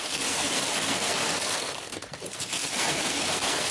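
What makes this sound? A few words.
packing paper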